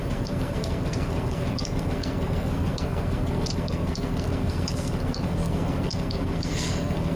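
Scattered light ticks and clicks of a cat's claws on a tiled floor as it paws at a towel, with a brief towel swish near the end, over a steady low hum.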